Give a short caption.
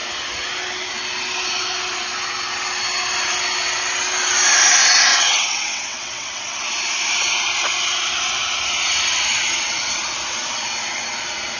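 EGO Power+ cordless backpack leaf blower running: a steady electric motor-and-fan whine over a rush of air.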